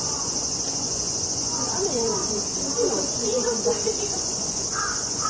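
Steady, high-pitched chorus of insects buzzing. Faint distant voices sound under it in the middle, and short repeated curling calls begin near the end.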